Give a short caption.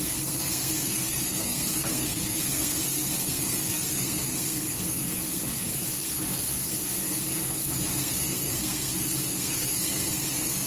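Chicken pieces sizzling as they brown in a stainless steel frying pan, stirred now and then with a wooden spatula. A steady low hum runs underneath.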